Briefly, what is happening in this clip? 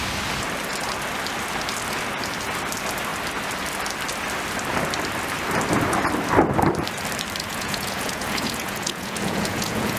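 Heavy rain falling steadily on wet paving stones, puddles and lake water, a dense hiss full of separate drop splashes. The rain grows heavier.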